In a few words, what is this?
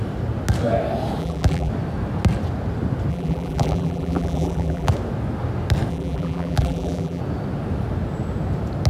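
strikes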